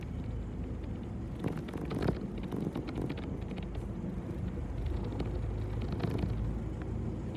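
City bus on the move, heard from on board: a steady low engine and road rumble with scattered clicks and rattles.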